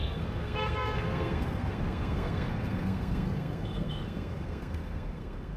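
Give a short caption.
Street traffic with vehicle horns.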